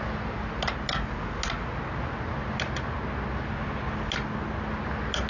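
Keys of a small laptop keyboard being typed on: a handful of short, separate clicks at irregular intervals, some coming in quick pairs.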